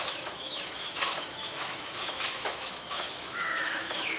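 Birds chirping in the background. Light, crackly rustling of dry bread crumbs and crushed cornflakes as a roll is pressed and turned in them on a plate.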